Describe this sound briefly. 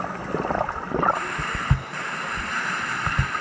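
Underwater scuba sound heard through a camera housing: a steady hiss.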